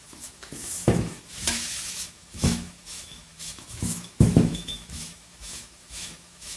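Damp cloth rubbed up and down over a paper-covered glass jug, with several soft knocks as the jug is handled, the loudest about halfway through.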